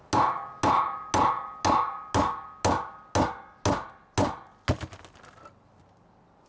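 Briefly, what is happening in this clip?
Brass hammer striking the steel yoke of a front axle shaft to drive a new U-joint's bearing caps into place.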